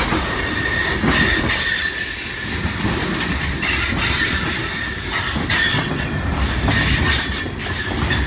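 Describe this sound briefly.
Freight train's hopper cars rolling past close by, steel wheels clacking over the rail joints.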